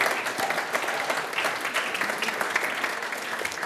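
Audience applauding steadily at the end of a talk.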